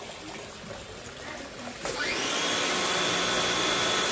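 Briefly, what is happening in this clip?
APR AP73 electric pressure washer running, its motor and pump giving a steady whine while the jet sprays.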